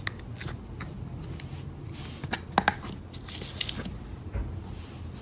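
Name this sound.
slime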